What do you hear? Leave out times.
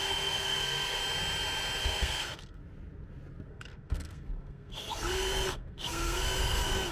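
Cordless drill-driver backing out the screws of a compressor's plastic housing.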